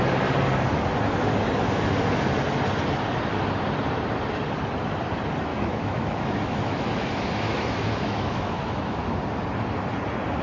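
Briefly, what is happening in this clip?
Steady road-traffic noise, an even rush of cars with a low rumble.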